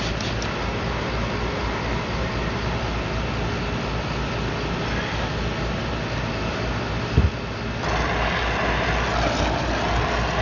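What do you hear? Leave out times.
Brazing torch burning steadily on copper refrigerant line joints.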